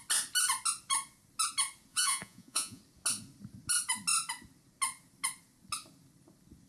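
A plush squeaky toy squeaked over and over as a Jack Russell terrier chomps on it: short, high squeaks in quick succession, about two or three a second. They stop about six seconds in.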